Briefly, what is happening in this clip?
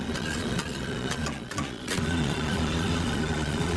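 Busy street ambience: a vehicle engine running and people's voices.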